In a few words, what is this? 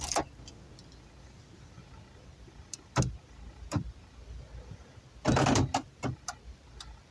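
car door lock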